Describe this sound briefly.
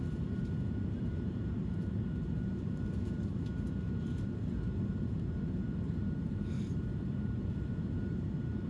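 Steady cabin roar of an Airbus A220-300 climbing after takeoff, heard from a seat at the back of the cabin: its Pratt & Whitney PW1000G-family geared turbofan engines and the rushing air, with a thin steady tone running through the deep rumble.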